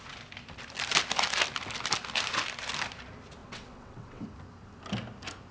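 Paper rustling and crumpling in quick, dense bursts for about two seconds, as papers are handled at a wall of pinned photos and notes. Two light knocks follow near the end.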